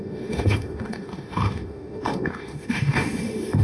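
A miniature schnauzer chewing a long-lasting chew treat: a run of irregular sharp clicks and crunches, about seven in four seconds, as its teeth work the treat.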